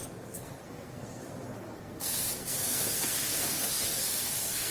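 Compressed air hissing loudly for about three seconds, starting about two seconds in with a brief break just after it starts. It runs over the low, steady hum of the assembly line.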